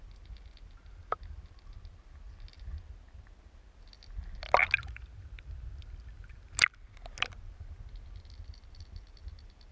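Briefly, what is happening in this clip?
Steady low rumble of river current against a submerged camera, with a few sharp knocks now and then.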